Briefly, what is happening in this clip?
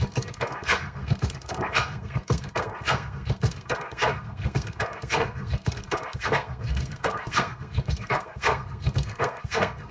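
Turntable scratching of a kick-and-snare drum sample, repeating a hybrid combo: a three-click orbit cut with the crossfader on the forward stroke and three tear-like pauses on the backward stroke, eight sounds per cycle.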